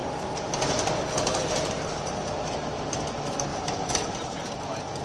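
Cabin noise inside a Scania L94UB Wright Solar single-deck bus: the diesel engine's steady drone with scattered light rattles and clicks from the bodywork and fittings.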